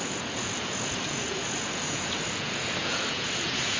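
An insect, such as a cricket or cicada, calling in a high pulsing trill about three times a second over a steady outdoor hiss.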